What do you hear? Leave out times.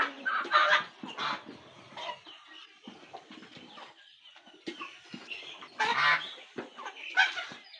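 Chickens clucking among a mixed flock of geese and ducks crowding a feed bowl.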